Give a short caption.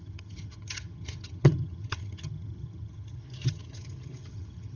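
Metal pry tool clicking and scraping against a smartphone's frame and glass as the heat-softened display module is pried loose. A run of sharp clicks.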